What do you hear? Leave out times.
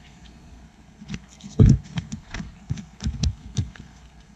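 Scattered light taps and rustles of hands working small fish loose from a cast net on dry ground.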